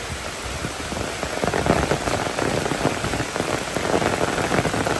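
Very hard rain falling through forest, a dense rush of countless close drop hits, growing louder about one and a half seconds in.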